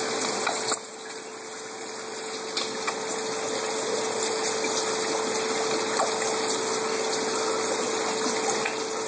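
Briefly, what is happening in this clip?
Steady hum and rushing of an aquarium pump and moving water, with a few light clicks.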